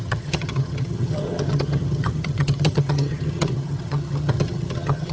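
Computer keyboard typing: irregular key clicks, several a second, over a low steady hum.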